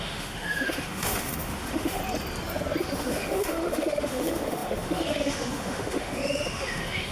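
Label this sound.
pigeon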